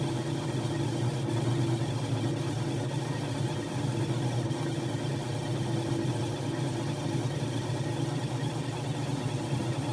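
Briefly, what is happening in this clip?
Drill press running steadily, spinning an abrasive wheel against a cast-iron engine piston: a constant motor hum with a grinding hiss as the piston is cleaned up.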